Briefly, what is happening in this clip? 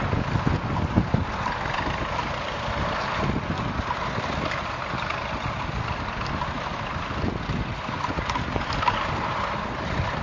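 Small vintage tractor engine running under load as it pulls a mounted plough through the soil, with wind buffeting the microphone.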